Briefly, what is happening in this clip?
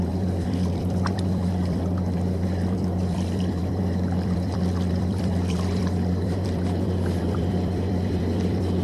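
Steady low hum of a large ship's machinery running across the harbour, under an even hiss.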